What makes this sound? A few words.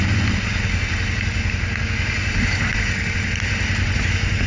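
ATV engine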